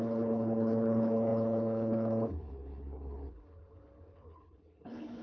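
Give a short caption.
Brushless DC motor of a small 3D-printed water pump running with a steady pitched hum.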